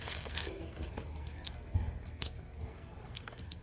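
Lego bricks being handled: scattered light plastic clicks and clatter, with a brief rustle near the start and one sharper click about two and a half seconds in.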